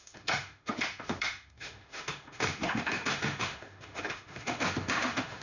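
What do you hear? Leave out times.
Hand chisel paring and scraping out a notch in a softwood beam: runs of quick scratchy strokes, with two louder, harsher strokes.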